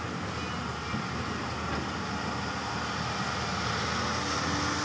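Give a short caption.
Hyundai 330LC-9S crawler excavator running close by, its diesel engine and hydraulics giving a steady, loud drone as it moves over mud.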